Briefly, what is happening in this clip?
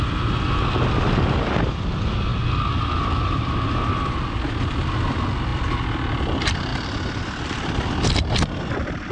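Dirt bike engine running at trail speed, its note swelling and easing with the throttle.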